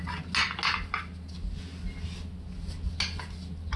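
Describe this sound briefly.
Ratchet wrench clicking as it turns the screw of an Eastwood MacPherson strut spring compressor, compressing the coil spring on a Subaru front strut.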